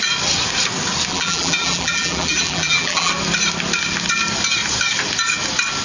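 Metal spatula scraping and tapping on a flat iron tawa as an egg omelette is stirred and fries, giving many quick clicks and scrapes.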